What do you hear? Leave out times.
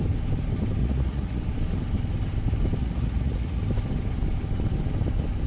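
Yacht's Beta Marine 16 inboard diesel running steadily under way, now cooling properly after its water-pump impeller was replaced, with wind and water noise.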